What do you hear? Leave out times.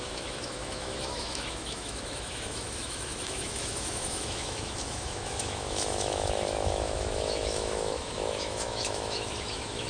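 Pond-side ambience of frogs calling in wavering croaks.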